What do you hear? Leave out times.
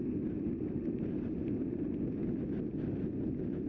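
Steady wind rush on the microphone of a road bicycle riding at speed, with rolling noise from the bike; a few faint ticks.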